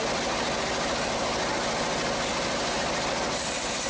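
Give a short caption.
Sawmill band saw running and its blade ripping lengthwise through a dry, long-felled log as it is pushed through the cut.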